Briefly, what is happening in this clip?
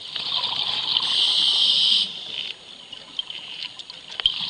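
Scuba diver breathing through an open-circuit regulator: six breaths, each a loud rush of exhaled bubbles, with quieter hissing water between them.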